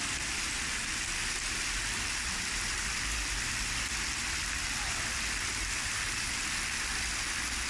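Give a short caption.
Fountain jets splashing and pattering into a water basin, a steady hiss of falling water with a low rumble underneath.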